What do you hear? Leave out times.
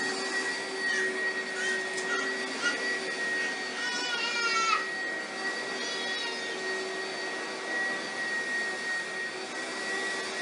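Upright vacuum cleaner running steadily, its motor giving a constant whine over a rushing noise.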